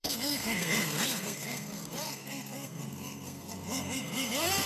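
Small nitro glow engine of a 1:10-scale RC car being revved up and down in quick throttle blips, about two a second, over a steady hiss, with a higher rev near the end.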